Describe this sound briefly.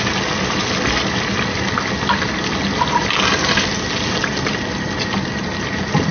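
A wooden spoon stirring thick tomato and garlic sauce in a stainless steel pot, just after vinegar has been added.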